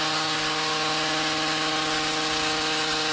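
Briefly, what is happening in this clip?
Stihl HS56C two-stroke gas hedge trimmer running at high revs while cutting shrub foliage.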